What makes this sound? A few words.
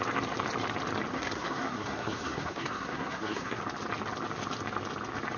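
boiling liquid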